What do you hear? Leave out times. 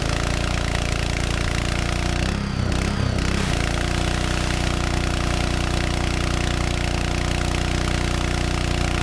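Honda GX160 single-cylinder four-stroke petrol engine running steadily, driving a belt-driven pressure-washer pump with the lance spraying water.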